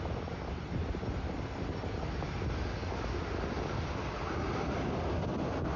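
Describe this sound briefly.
Jet airliner engines running at the runway.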